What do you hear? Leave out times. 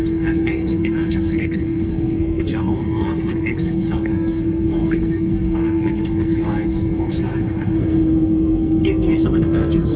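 Airbus A330-300 passenger cabin drone with a steady whine over a low rumble.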